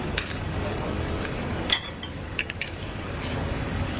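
Forks and spoons clinking and scraping on plates while people eat: a few sharp clinks, the loudest about two seconds in and a quick cluster soon after, over a steady low background rumble.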